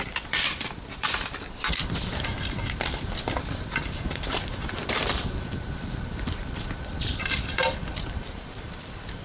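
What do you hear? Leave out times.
A steady high-pitched insect drone.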